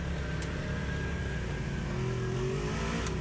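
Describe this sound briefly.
Side-by-side UTV engine running and revving up and down.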